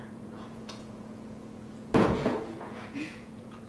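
A single sudden loud thump about two seconds in, over a steady low hum.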